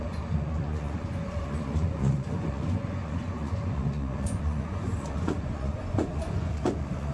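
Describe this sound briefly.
Steady rumble of a moving vehicle, with a motor whine that slowly rises in pitch and a few scattered clicks.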